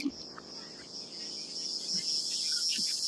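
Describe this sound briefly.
Insects trilling steadily at a high pitch in savanna grassland, with scattered faint clicks and taps.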